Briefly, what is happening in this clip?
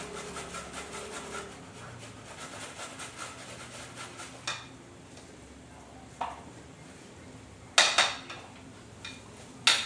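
Carrot being grated on a metal box grater.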